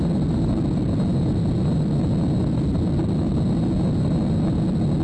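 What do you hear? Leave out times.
Steady, loud cabin noise of a Ryanair Boeing 737-800 climbing after takeoff, heard inside the cabin at a window seat: the CFM56 jet engines and rushing air make an even roar, strongest in the low range, with a thin steady high whine above it.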